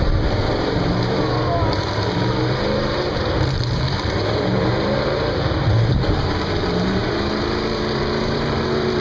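Engines of several full-size demolition derby cars running and revving, their pitches rising and falling and overlapping.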